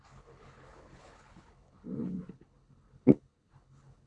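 A video-call line breaking up: faint hiss, a soft muffled murmur about halfway through and one short clipped blip near the end, where the connection is dropping out.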